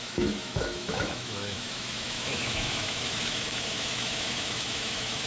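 Skin-on channel catfish fillets frying in hot fat as the skin crisps, with a steady sizzle that grows stronger partway through. Two knocks come near the start.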